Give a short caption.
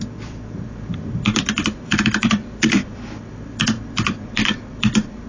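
Typing on a computer keyboard.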